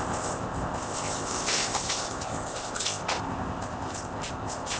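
Plastic packaging of a sealed parcel rustling and crinkling as it is opened by hand, in several short crackles over a steady rushing noise.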